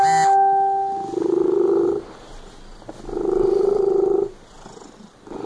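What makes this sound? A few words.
cat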